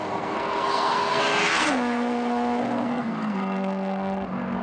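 Boosted Honda Integra DC5 (K20 engine) passing at speed on a fly-by. Its engine note climbs slightly as it approaches, drops sharply in pitch as it goes past about two seconds in, then holds a lower steady note, stepping down twice as it draws away.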